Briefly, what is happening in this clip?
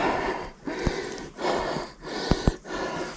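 A man panting hard close to the microphone, quick even breaths in and out, winded after fighting and landing a big catfish.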